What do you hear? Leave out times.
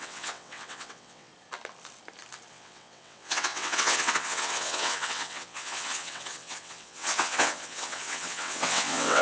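A plastic Priority Mail mailer crinkling and rustling as it is sliced open with a small knife and pulled apart.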